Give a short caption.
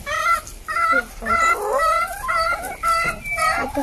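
Domestic hen clucking.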